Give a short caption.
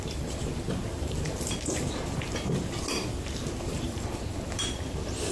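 Chopsticks clicking and tapping against a bowl.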